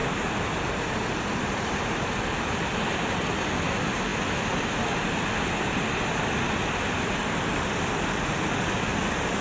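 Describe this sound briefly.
Swollen, muddy river water pouring over a weir and rushing between rocks: a steady, unbroken rush of water.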